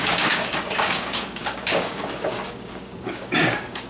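Frozen banana chunks tumbling out of a plastic bag into a Vitamix blender jar: irregular knocks and clatter against the plastic jar, with bag rustling, and a louder rustle near the end.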